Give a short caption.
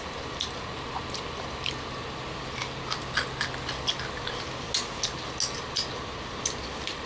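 Close-up chewing and biting of young green tamarind pods: an irregular run of short, sharp crunches and mouth clicks, over a faint steady hum.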